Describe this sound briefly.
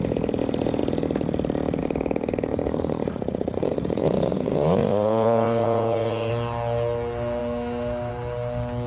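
Gas engine of a radio-controlled Ultra Hots model airplane.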